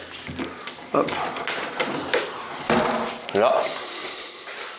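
A suspension trainer's door anchor and straps being handled: a few knocks against a door and light clicks of the strap hardware, with one sharp click about two and a half seconds in.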